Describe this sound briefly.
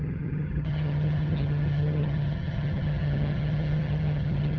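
BMW S1000XR motorcycle's inline-four engine running at low revs while the bike rolls along, with wind and road noise.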